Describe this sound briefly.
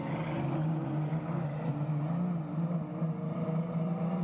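GAZ-51 autocross race trucks' engines running hard as they race through a dirt turn, the pitch wavering up and down.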